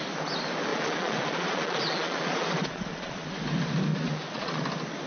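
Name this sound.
wind and surf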